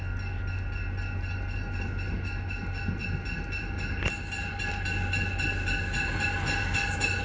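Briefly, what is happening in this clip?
MBTA diesel commuter train approaching and running past along the platform.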